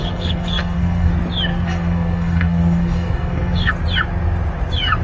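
Birds chirping: short, high calls that slide downward, several coming in quick pairs. A steady low hum runs underneath.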